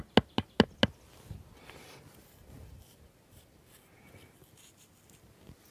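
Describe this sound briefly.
A hard stone tapping a salt rock on a sandstone slab to chip off salt.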